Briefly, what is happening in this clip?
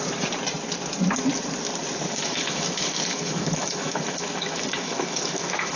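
Hot oil in an electric deep fryer sizzling and crackling as pieces of breaded fish roe are dropped in.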